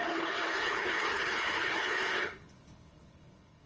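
A dense, hiss-like wash of sound from video playback that cuts off suddenly about two and a half seconds in, leaving faint room tone with a few small clicks.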